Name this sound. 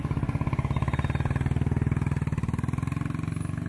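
road traffic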